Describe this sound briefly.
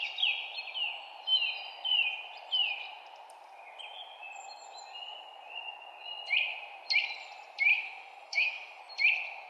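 Songbirds in a spring forest chirping: runs of short, sharp chirps that drop in pitch, with brief lulls between runs, over a steady background rush.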